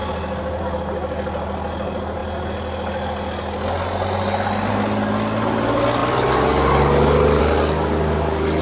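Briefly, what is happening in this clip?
KAMAZ rally-raid truck's diesel engine running as the truck drives slowly past.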